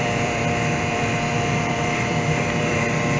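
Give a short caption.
Vacuum pump running steadily with a constant hum, drawing vacuum on the PVA bag of a resin lamination.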